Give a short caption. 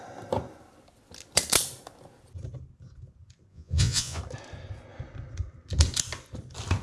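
Electrical cable being cut and stripped by hand.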